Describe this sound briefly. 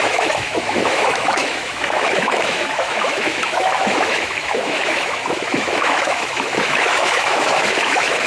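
Small river flowing, an even rush of water with many small irregular clicks and ticks.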